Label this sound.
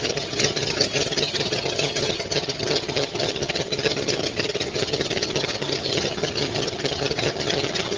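engine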